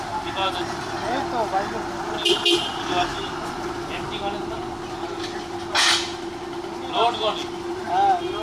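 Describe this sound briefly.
Street traffic with short vehicle horn toots.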